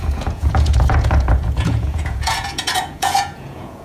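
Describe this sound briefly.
Hands patting and pressing a block of folded dough on parchment paper over a metal tray: dull thumps and short rustling clicks.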